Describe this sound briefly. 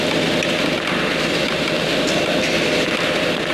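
Steady background noise of an indoor arena, a constant hum under a hiss, with scattered light clicks and knocks.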